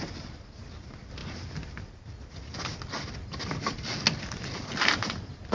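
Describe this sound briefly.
Rope being pulled and drawn tight through the girth ring under a pack animal's belly as the packsaddle is cinched: short rasping pulls of rope sliding through the ring.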